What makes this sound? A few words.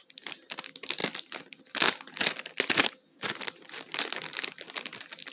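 plastic wrapper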